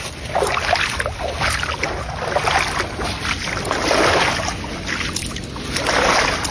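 Small Lake Superior waves washing in over a pebble shore, about four soft swells of wash with a faint clatter of stones, over a low steady rumble.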